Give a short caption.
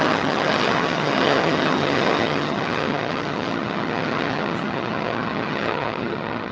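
Airbus A380's four turbofan engines during a low flypast. A high whine from the engine fans rises slightly as the airliner approaches.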